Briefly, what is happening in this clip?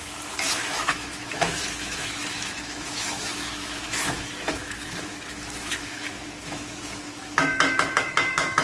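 Chicken and mixed vegetables sizzling in a hot non-stick wok while being stirred, with scattered clicks and scrapes of the utensil against the pan.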